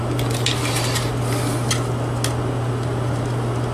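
A few faint clicks and light scrapes from an orange box cutter on a blind slat as it is set to cut the slat, over a steady low hum.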